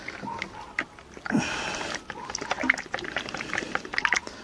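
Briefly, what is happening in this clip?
Hands handling a flask, a plastic camping cup and a spoon while making tea.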